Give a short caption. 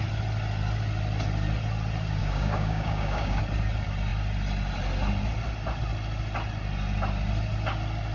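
Bulldozer's diesel engine running steadily, with a few light clicks.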